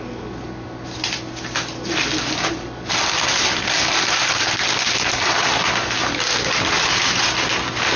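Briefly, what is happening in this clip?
Paper notes being crinkled and crumpled by hand.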